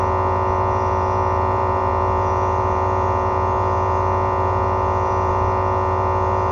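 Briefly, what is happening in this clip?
Home nebulizer's air compressor running steadily during a breathing treatment, a constant hum that does not change.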